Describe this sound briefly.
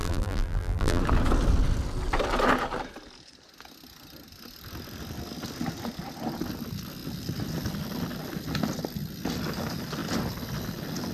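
Mountain bike descending a dirt singletrack: tyres rolling over dirt and roots, with the chain and bike parts rattling over bumps.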